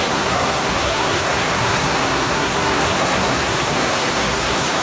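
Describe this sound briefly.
Rushing floodwater.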